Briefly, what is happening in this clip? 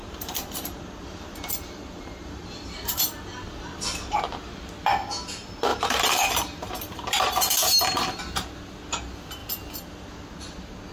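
Steel cutlery and ceramic mugs clinking against each other and the wire racks of a dishwasher as washed dishes are handled. The clatter comes in irregular clusters with short quiet gaps between them.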